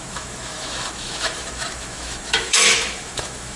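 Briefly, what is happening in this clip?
Scattered clicks and knocks of gloved hands handling parts inside an open desktop PC case.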